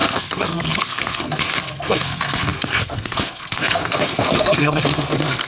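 A stiff brush scrubbing crabs in a metal tray: fast, uneven scraping and clicking of bristles and shells knocking against each other.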